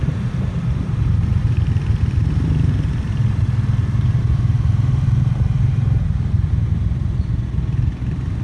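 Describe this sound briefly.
Motorcycle engine of a tricycle (motorcycle with sidecar) running steadily under way, heard from inside the sidecar as a low, even drone.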